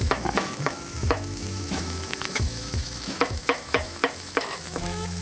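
Pancetta and mushrooms sizzling on a griddle pan (stekhäll), being stirred and pushed about with quick repeated strokes, about three a second.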